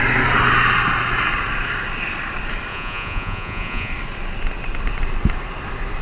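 Riding noise from a helmet-mounted camera on a Caloi 10 road bike rolling along asphalt: a steady rushing hiss of wind and tyres, louder for the first couple of seconds and then easing, with a short knock about five seconds in.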